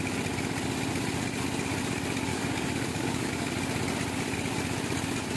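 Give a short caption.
A large vertical band sawmill running steadily while it saws a log lengthwise along the carriage. It gives a continuous machine hum with a steady higher tone over it, unbroken throughout.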